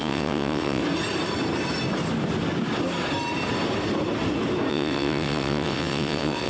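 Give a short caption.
Freight train cars rolling past steadily, with short high-pitched wheel squeals now and then.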